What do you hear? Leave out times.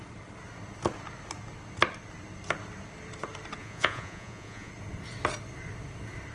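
Chef's knife chopping bell pepper on a plastic cutting board.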